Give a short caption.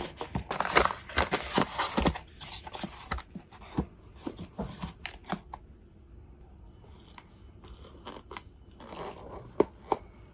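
Gloved hands handling a leather carrying case and fitting a small speaker into it: bursts of rustling and scraping.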